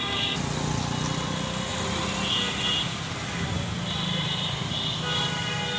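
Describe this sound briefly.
Busy city-street traffic: car and motorcycle engines running close by.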